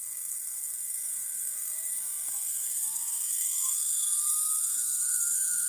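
TOMIX M-9 N-gauge model-train motor, fitted with a swapped-in rotor, spinning up on a bench test: a whine that rises steadily in pitch and grows louder over a high hiss. The running noise is abnormal, enough to keep this motor out of the train.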